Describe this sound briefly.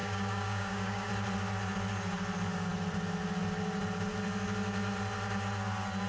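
ZLRC SG906 Pro quadcopter's brushless motors and propellers whining steadily in flight, heard close up from a camera mounted on the drone, at an even pitch.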